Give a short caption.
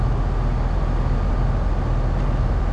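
An engine running steadily: a low, even drone with a faint steady whine above it.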